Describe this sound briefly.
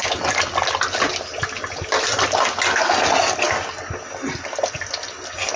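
A metal spoon stirring yogurt into cooked beef trotters in a metal pot: wet, squelching sloshes broken by many small clinks and scrapes of the spoon against the pot.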